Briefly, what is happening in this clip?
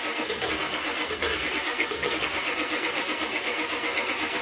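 Ford 7.3 IDI V8 diesel being cold-started, heard at the tailpipe.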